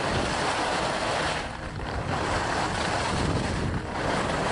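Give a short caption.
Skis hissing and scraping over groomed snow on a downhill run.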